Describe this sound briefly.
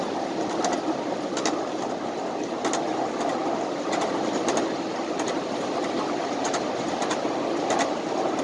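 Empty ridable-scale coal hopper cars rolling along a model railroad track: a steady wheel rumble with the clickety-clack of wheels over rail joints.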